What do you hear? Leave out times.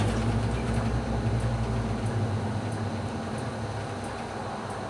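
Scania K310UB city bus heard from inside the cabin on the move.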